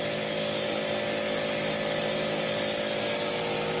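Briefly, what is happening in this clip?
Pressure washer running steadily: a constant motor tone under the hiss of the water jet.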